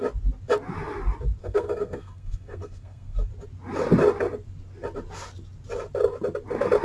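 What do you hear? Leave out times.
Colouring pencil scratching on paper in a run of irregular back-and-forth strokes as an area is shaded in dark green.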